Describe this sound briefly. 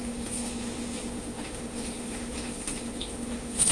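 Hot oil sizzling and crackling steadily as paneer-stuffed bread balls deep-fry in a steel kadhai, with a few sharp clicks of a perforated metal skimmer against the pan.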